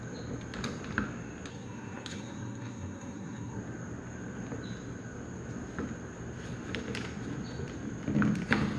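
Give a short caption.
Scattered clinks and knocks of an adjustable wrench and small metal parts being handled on a workbench while the mounting nuts of motorcycle turn-signal stalks are worked loose. A faint steady high-pitched whine runs underneath.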